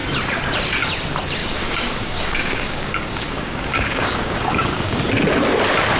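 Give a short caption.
Tropical rainforest ambience.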